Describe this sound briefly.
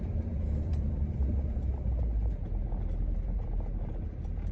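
Truck engine running under way, its revs falling and climbing again several times.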